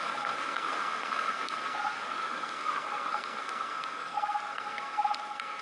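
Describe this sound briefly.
Closing drone of a dark ambient instrumental track: long held low and high tones with scattered faint clicks.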